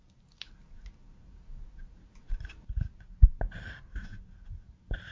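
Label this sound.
pencil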